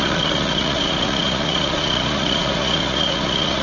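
Steady background hum of a running machine or electrical device, with a thin high whine over it and no change in level.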